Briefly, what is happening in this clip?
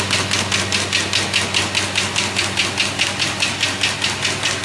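Horizon AFC cross-folding machine running with paper sheets passing through it.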